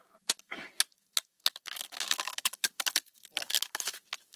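A stick jabbing into ice and crusted snow, making a run of irregular sharp cracks and crunches that come thickest in the middle.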